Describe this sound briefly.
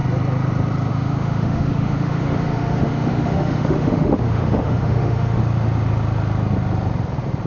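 Yamaha R15 V3 motorcycle's single-cylinder engine running steadily while riding, with a rush of road and wind noise.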